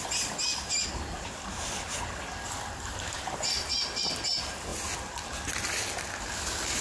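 A bird calling in two runs of short, quickly repeated notes, one right at the start and another about three and a half seconds in.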